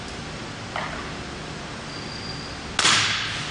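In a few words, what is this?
suppressed pistol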